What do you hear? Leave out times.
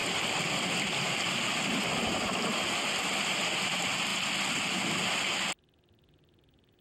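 Steady, heavy rainfall, an even rushing hiss of rain.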